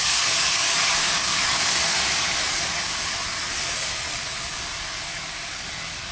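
Dark soy-based sauce poured into a hot frying pan, sizzling with a loud hiss that sets in suddenly and slowly dies down.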